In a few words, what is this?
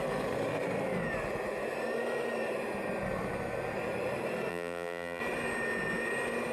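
hand mixer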